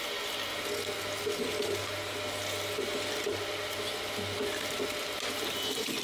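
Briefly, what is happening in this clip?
Twin-shaft shredder's steel blades turning and crunching through a giant glitter-filled antistress ball, with dense crackling as the ball and its glitter are torn apart.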